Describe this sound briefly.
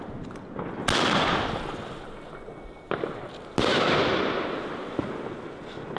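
Funke Tempest 30 mm shell tube (Bombenrohr) firing.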